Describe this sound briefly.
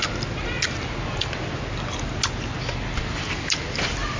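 Someone chewing grilled sausage with the mouth open: a run of short, sharp, wet lip-smacks and clicks at uneven intervals.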